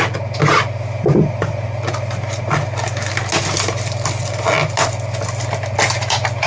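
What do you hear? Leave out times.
Small cardboard card-pack boxes and a foil pack wrapper being handled and opened: scattered taps, clicks and short crinkling rustles.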